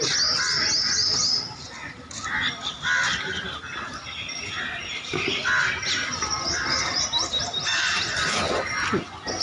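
Birds calling: a quick run of short, high chirping notes starting about half a second in and lasting about a second, another run near the end, and scattered lower calls in between.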